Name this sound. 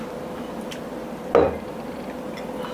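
glass bottle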